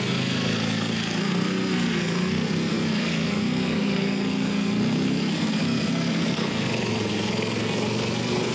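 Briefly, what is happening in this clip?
Single-cylinder 4-horsepower Briggs & Stratton engine of a vintage Rugg riding mower, fitted with a muffler, running steadily as the mower drives over grass.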